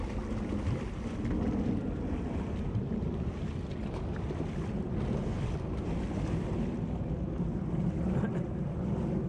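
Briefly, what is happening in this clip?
Shallow creek water rushing over stones, with wind buffeting the microphone.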